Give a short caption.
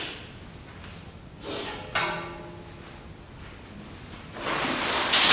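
A few sharp knocks with a short ringing, glass against the metal frame of a glass-and-metal side table as its shelf is handled.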